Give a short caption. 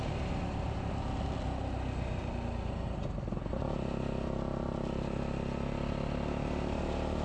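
Tuned 125cc motorbike engine, with modified intake and exhaust and ignition advanced to 42 degrees, running under way.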